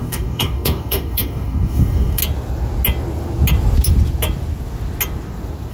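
A hammer lightly tapping a cotter pin into the hole through the castle nut on a new outer tie rod end: a string of sharp taps, about two a second. The pin is not going in all the way because it is not straight through the nut's slot, so the nut needs turning a little further.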